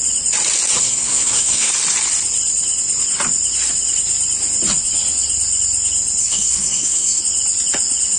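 Night insects, crickets, chirring in a steady high drone, with two brief rustling noises about a half and one and a half seconds in and a few faint clicks.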